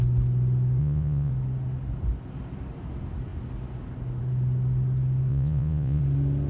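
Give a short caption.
Mercedes C-Class engine with an AWE Track exhaust, heard from inside the cabin while driving: a steady drone at cruising speed.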